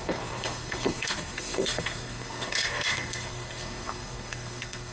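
Test leads and probes being handled and brought against the terminals of a current source, a scatter of small clicks and knocks, busiest in the first three seconds, with a few faint ticks near the end.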